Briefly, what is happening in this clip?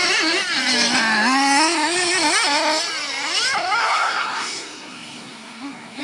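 Radio-controlled off-road buggy's small motor running at high pitch, revving up and down repeatedly as the car speeds up and slows around the track.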